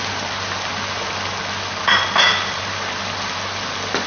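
Chopped vegetables sizzling steadily in hot oil in a frying pan, with shredded cabbage just added on top. About two seconds in come two quick ringing clinks, and a single sharp tick near the end.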